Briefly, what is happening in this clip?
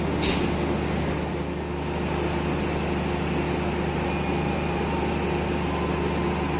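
Steady low hum of a stationary diesel passenger train idling.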